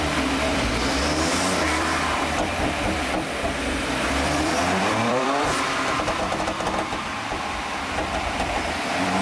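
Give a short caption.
BMW F80 M3's twin-turbo 3.0-litre S55 straight-six running on a chassis dyno.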